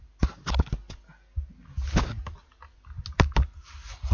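Over-ear headphones being taken off and put back on, handled close to the microphone: irregular clicks, knocks and rustles of the plastic earcups and headband.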